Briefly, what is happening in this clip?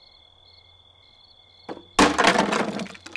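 Crickets chirping steadily in a night yard.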